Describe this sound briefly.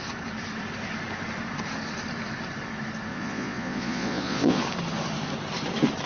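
School bus engine idling, a steady low hum heard from inside the cabin.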